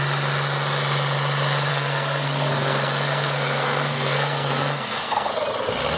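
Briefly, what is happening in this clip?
International Harvester 1066 Turbo's six-cylinder turbo-diesel engine running flat out under the load of a pulling sled.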